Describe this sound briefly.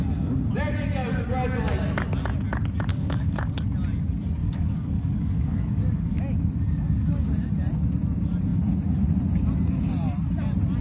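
Steady low rumble of race cars running on the dirt track.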